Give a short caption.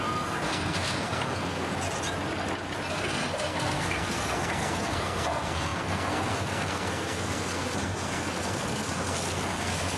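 Liebherr R 960 crawler excavator's diesel engine running steadily under load, with the scraping, cracking and clattering of concrete rubble and rebar as its demolition grab breaks up and lifts a concrete foundation.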